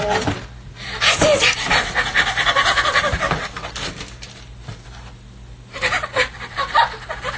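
Packaging being handled: a plastic bag and a carded phone case rustling and crinkling as they are pulled out of a cardboard box, with a short breathy vocal sound near the start.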